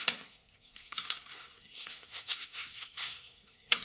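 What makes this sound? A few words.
pizza cutter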